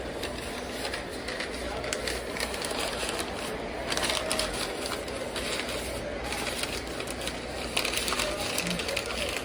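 Brown kraft paper rustling and crinkling in irregular bursts as a stainless-steel mug is wrapped in it. Underneath runs a steady background hum with faint voices.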